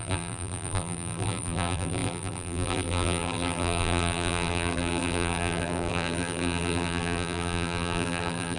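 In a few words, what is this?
diesel truck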